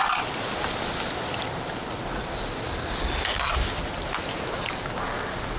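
Eating sounds from a plate of spicy braised chicken with glass noodles: two short noisy bursts of slurping or utensil noise, one just after the start and one about three and a half seconds in, then a sharp click, over a steady low rumble.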